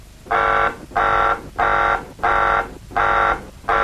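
Spaceship alarm buzzer sounding in a row of six even pulses, about one and a half a second, starting about half a second in. It is an alert aboard the ship following the order to intercept the missile.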